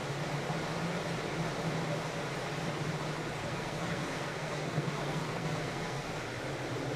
This tide/irrigation control gate has 5 large steel plate gates...they swing freely at the bottom end like free-reeds in a Sho or harmonica...one gate had an interesting modulating low tone happening, so I recorded the sound in the gap between the steel plate gate and the concrete housing structure of all 5 gates...
전라남도, 대한민국, 25 January 2020, 15:00